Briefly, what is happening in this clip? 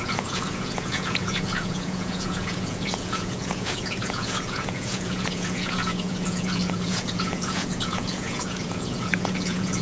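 A light gray tabby cat grooming, its tongue licking its fur in a steady run of small wet clicks. A steady low hum lies underneath.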